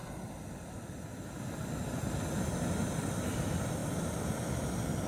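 BRS ultralight gas stove on a butane/propane canister burning under a titanium pot: a steady hiss of the burner flame, growing a little louder over the first couple of seconds and then holding even.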